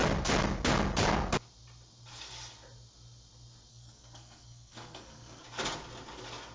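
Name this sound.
hammer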